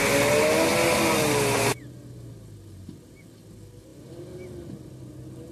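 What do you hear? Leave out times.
Hino truck's diesel engine labouring under a heavy stone load close by, its pitch rising and falling slightly.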